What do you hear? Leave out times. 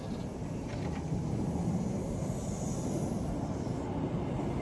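Chiltern Railways train of Mark 3 coaches rolling past at low speed, wheels on rails over a steady low diesel engine drone.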